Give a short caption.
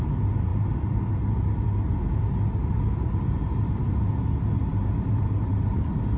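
Steady cabin noise of a Boeing 737 MAX 8 on approach, heard from a seat just ahead of the wing: a deep rumble of airflow and its CFM LEAP-1B engines, with a steady whine held on one pitch.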